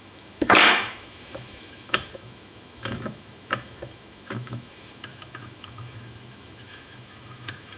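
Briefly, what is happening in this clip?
Scattered small clicks and clinks of metal parts and hand tools being handled on a padded bench while a lathe apron is assembled.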